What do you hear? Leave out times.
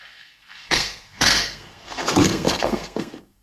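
A film fight: a few sharp blows and the scuffle of a man being knocked down onto a straw-strewn floor, the loudest part.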